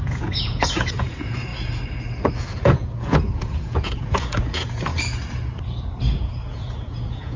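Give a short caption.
Hands working plastic trim and screws under a scooter's floorboard: scattered clicks and taps.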